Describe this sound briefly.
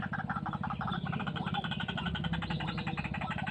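White-breasted waterhen calling.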